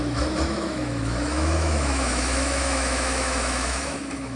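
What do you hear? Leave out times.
Mitsubishi Fuso truck's diesel engine labouring under a heavy load of palm fruit as the truck fights for grip in deep mud.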